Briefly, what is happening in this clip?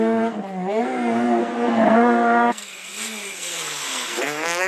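Peugeot 208 VTi R2 rally car's four-cylinder petrol engine at full throttle, revving up and falling back again and again through gearshifts and braking as the car passes at speed, over several passes.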